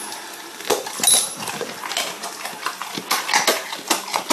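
Airedale terrier moving about close to the microphone: scattered faint clicks at an irregular pace, with a couple of light metallic clinks early on.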